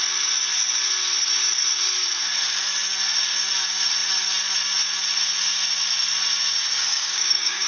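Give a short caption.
Dremel rotary tool with a stone grinding bit running at steady speed, grinding and widening the transfer ports inside a 47cc two-stroke pocket bike cylinder.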